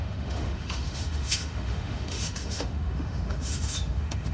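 Steady low rumble of street traffic, with scattered light clicks and clinks.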